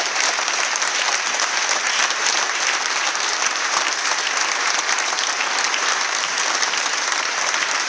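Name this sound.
applause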